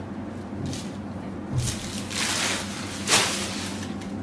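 Rustling of a chiffon saree as it is unfolded and spread out by hand, in a few short swishes, the loudest about three seconds in.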